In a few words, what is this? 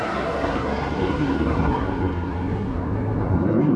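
jet airliner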